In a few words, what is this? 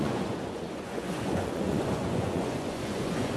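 sea waves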